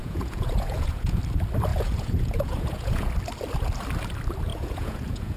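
Wind buffeting the microphone over water lapping around a kayak, an uneven low rumble with a few small knocks, the sharpest about a second in.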